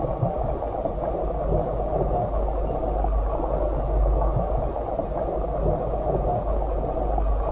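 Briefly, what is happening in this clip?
Muffled underwater stream ambience picked up by a submerged camera: a steady dull rushing hiss over a low rumble.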